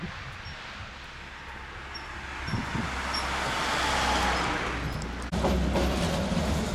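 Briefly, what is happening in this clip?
Road traffic: a truck drives past.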